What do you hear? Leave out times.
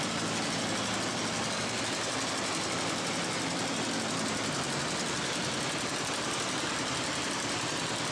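John Deere Model D's two-cylinder engine running under full load while the tractor drags a weight-transfer sled through the dirt.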